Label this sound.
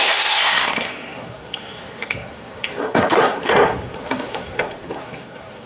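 power ratchet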